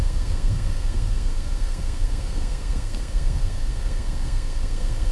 Marloes and St. Brides, UK - european storm petrel ...
Skokholm Island Bird Observatory ... storm petrel calls and purrings ... lots of space between the calls ... open lavalier mics clipped to sandwich box on bag ... calm sunny evening ...
Haverfordwest, UK, 16 May